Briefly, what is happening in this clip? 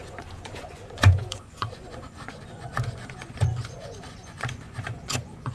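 Hand chisel paring shavings from a notch in a hardwood table leg.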